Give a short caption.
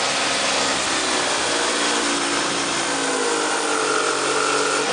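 Electric drill mounted in a homemade plywood stand, spinning an 18 cm sanding disc.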